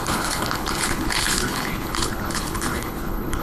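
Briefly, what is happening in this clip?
Foil wrapper of a baseball trading card pack crinkling as it is handled and torn open.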